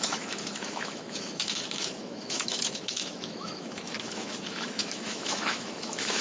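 Footsteps and rustling through dry leaf litter and undergrowth: short, irregular crunches and crackles over a steady hiss, most clustered about one and a half to three seconds in and again near the end.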